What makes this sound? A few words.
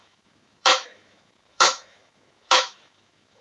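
metronome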